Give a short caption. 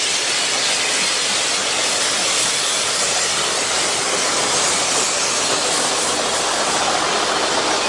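Narrow-gauge steam locomotive No. 2 Prince, a small George England saddle-tank engine, hissing steam steadily as it moves slowly off with its train.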